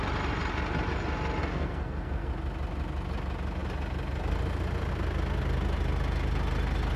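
Heavy diesel engine idling: a steady low rumble that grows louder about halfway through.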